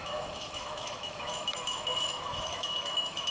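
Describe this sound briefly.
Pack of beagles baying as they run a rabbit, several hound voices overlapping, with a thin steady high tone underneath.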